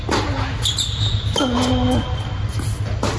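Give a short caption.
Tennis rally on an indoor hard court.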